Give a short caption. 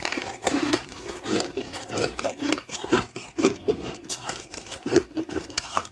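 Close-up crunching of hard shaved ice being chewed: a steady run of rapid crisp crackles.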